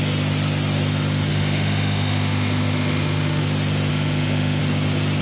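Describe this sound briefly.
Aquarium pump running: a steady electrical hum under an even hiss of air and water.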